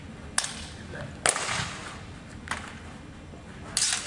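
Steel longswords clashing in a fencing bout: four sharp metallic strikes, about half a second in, at a second and a half, near three seconds and at four seconds. The strike at a second and a half is the loudest and rings on briefly.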